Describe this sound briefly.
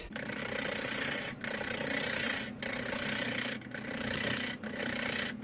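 Turning tool roughing out an out-of-balance wooden bowl blank on a Powermatic wood lathe.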